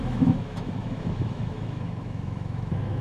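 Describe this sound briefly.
Mercedes-AMG A45's turbocharged four-cylinder engine starting up.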